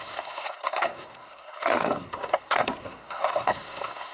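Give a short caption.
Irregular clattering knocks.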